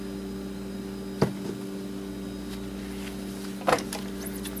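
Steady low hum, with two short knocks from the LCD screen's metal-framed layers being handled and wiped on the bench: one about one and a half seconds in and one near the end.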